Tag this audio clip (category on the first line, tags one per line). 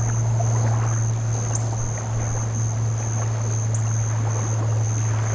Soundscapes > Nature
lagoon
field-recording
wind
morning
waves